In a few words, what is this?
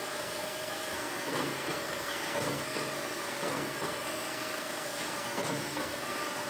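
hydraulic press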